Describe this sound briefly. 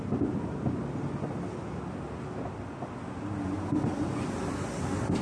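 Aerial firework shells bursting.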